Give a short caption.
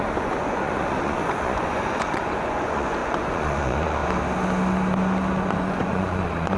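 Boeing 737-800 jet engines and the tyre spray on a wet runway making a steady rushing noise as the airliner rolls out after landing.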